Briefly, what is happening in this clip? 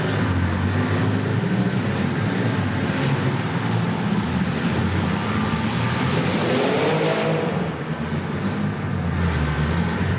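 Engines of several compact demolition derby cars running together.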